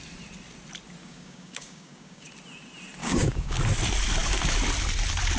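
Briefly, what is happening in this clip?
A few faint ticks.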